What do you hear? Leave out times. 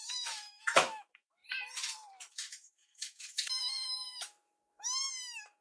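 Kittens mewing over and over in short, high-pitched calls that rise and fall in pitch, begging for food.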